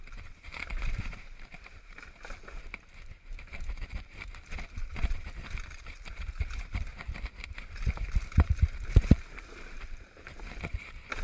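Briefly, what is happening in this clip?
Downhill mountain bike riding fast over a dirt trail, heard from an on-board action camera: low rumble of wind buffeting and tyres on dirt, with frequent sharp knocks and rattles as the bike hits bumps and landings.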